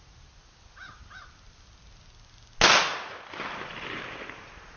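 A single shot from a 12-gauge Rock Island Armory VR60 semi-automatic shotgun firing a number 8 birdshot dove load, about three seconds in. A rolling echo follows and dies away over a second or so.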